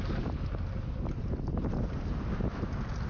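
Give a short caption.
Wind buffeting the microphone at riding speed, over the rumble of a mountain bike's knobby tyres rolling on a dry, gravelly dirt trail. The bike's frame and chain rattle and click continually as it runs over the bumps. The bike is a Specialized Enduro.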